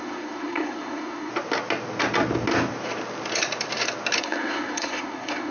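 Scattered small clicks and taps as a CPU cooler's mounting brackets are handled and set into place on the spacers around the processor socket. The loudest click comes a little under three seconds in.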